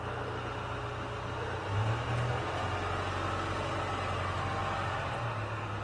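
A steady low mechanical hum like an idling engine, briefly louder about one and a half seconds in.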